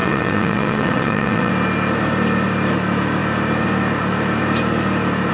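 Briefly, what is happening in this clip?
Side-by-side UTV engine running at a steady, even pitch while the machine is driven along a trail.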